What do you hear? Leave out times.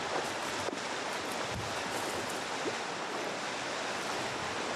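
Steady rush of a fast-flowing river, with now and then the splashing of legs in waders wading through the current.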